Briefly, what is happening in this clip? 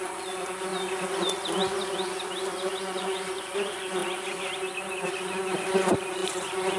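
Many yellowjackets buzzing at their ground nest, a steady overlapping drone of wings, with sharp ticks now and then.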